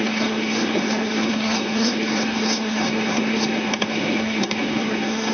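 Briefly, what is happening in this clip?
Metal lathe running with a steady hum while a hand file rasps against the spinning steel tie rod ball stud.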